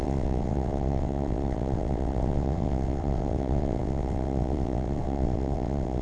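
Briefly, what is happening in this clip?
Semi truck cruising at highway speed, heard from inside the cab: a steady drone of diesel engine and tyre noise with no clear change.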